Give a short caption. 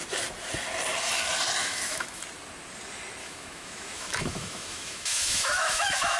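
Knife filleting a whole salmon on a wooden board.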